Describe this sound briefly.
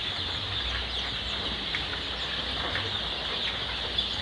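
Kienyeji chickens, a flock cheeping in a dense, continuous high chorus.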